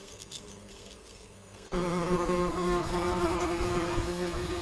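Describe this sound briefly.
Honeybees buzzing with a steady, low wing hum.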